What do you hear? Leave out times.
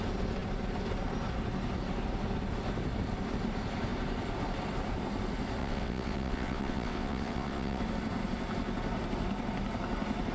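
Boeing CH-47 Chinook tandem-rotor helicopter hovering low over the water, its two rotors beating steadily with the whine of its turbines, while it dips and fills a slung water bucket.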